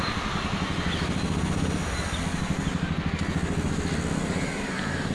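Steady outdoor background noise, mostly a low hum of road traffic.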